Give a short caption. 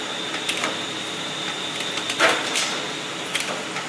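Automatic container dispenser and belt conveyor running with a steady machine hum and a thin high whine that comes and goes.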